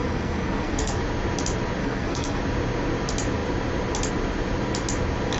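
Computer mouse button clicking, about seven short double clicks (press and release) spaced roughly three-quarters of a second apart, over a faint steady hiss.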